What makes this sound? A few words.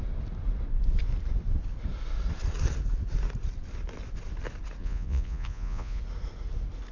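wind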